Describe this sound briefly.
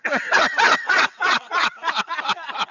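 Burning fire crackling and popping in rapid, irregular sharp cracks.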